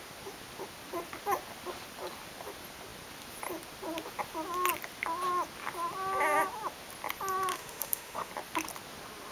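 Twelve-day-old Rhodesian Ridgeback puppy squeaking and whimpering: a string of short, high-pitched squeals from about three and a half seconds in, lasting a few seconds, with a few faint squeaks before.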